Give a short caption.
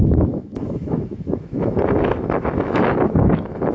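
Wind buffeting the microphone in irregular gusts, with no steady tone underneath.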